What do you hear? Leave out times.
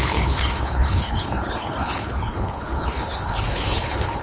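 White Silkie chickens calling.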